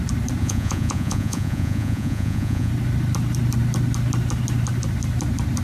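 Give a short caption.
Marker tip tapping dots onto a paper card to stipple a speckle pattern.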